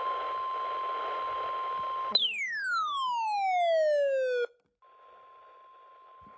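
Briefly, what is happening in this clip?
NOAA Weather Radio's 1050 Hz warning alert tone, a steady high beep, playing through a Midland weather radio's speaker.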